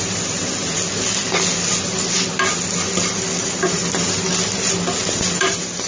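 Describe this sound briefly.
Julienned carrots and green peppers sizzling as they stir-fry in a wok, with the small scrapes and taps of a spatula stirring them.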